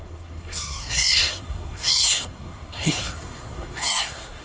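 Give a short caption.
Newborn kittens meowing over and over.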